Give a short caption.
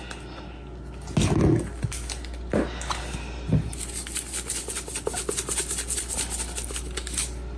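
Kitchen handling sounds while meat is being seasoned: several separate knocks and clatters.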